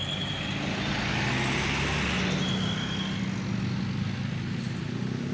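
A van's engine running as it drives slowly past close by, its tyre and engine noise swelling about two seconds in. A short, high steady whistle-like tone sounds twice over it.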